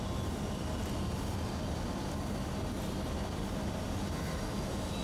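A steady, loud rumbling background noise with a low hum, cutting off suddenly near the end.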